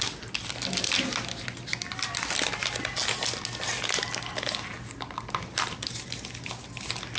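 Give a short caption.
A food package's wrapper being pulled and torn open by hand, crinkling and rustling in many small irregular crackles.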